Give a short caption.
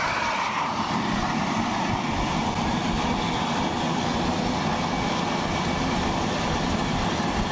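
TS-21 turbostarter gas turbine, run as a small turbojet, running at high power with a steady jet roar.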